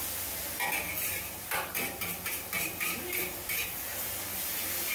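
Metal utensil clanking and scraping against a wok as noodles are stir-fried, with the food sizzling. About eight quick clanks come between one and four seconds in, over a steady low hum.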